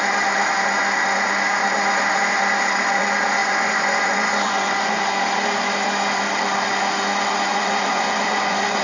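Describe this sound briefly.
Mallory Flash Black 450-watt blender running steadily, blending pineapple peels and cores with water into a thick juice; the motor holds one steady pitch throughout.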